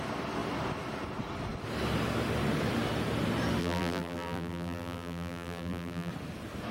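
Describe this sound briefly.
Wind buffeting the camcorder microphone.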